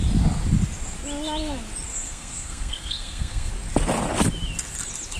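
Rural outdoor ambience: scattered short bird chirps over a steady high insect hum, with a brief pitched call early on and a short noisy rustle about four seconds in.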